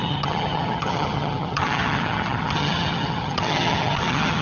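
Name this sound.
basketball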